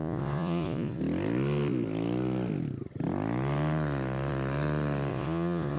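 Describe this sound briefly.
Kawasaki KLX140RF dirt bike with a 170cc big-bore kit and BBR D3 exhaust.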